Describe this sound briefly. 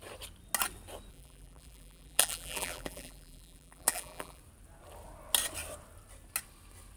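A metal spatula stirring Malabar spinach leaves in an aluminium pot, with irregular clinks and scrapes of metal against the pot.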